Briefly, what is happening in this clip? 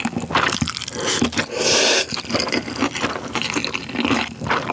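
Close-miked eating sounds of Jjapaghetti black-bean noodles and kimchi.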